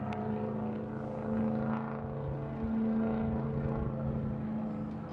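Several stock car engines running steadily at low revs, making a deep drone of a few overlapping pitches that drift slightly up and down.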